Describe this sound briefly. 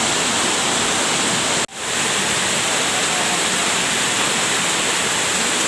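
Steady hiss of rain falling on the foliage and the stream.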